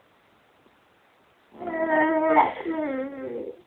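An eight-month-old baby vocalizing: one drawn-out babbling "aah" sound, slightly wavering and about two seconds long, that starts a little before halfway in.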